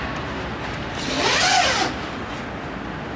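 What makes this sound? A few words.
marker pen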